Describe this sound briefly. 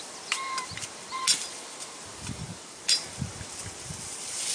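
Irregular sharp clicks and light knocks, about seven in all.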